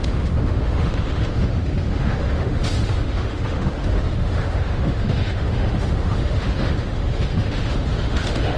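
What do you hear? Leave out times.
Wind buffeting the camera microphone over the rumble of a mountain bike running fast down a rough trail.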